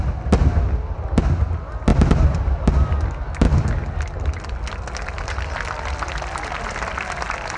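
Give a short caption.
Aerial firework shells bursting in rapid succession, many sharp booms over a continuous deep rumble.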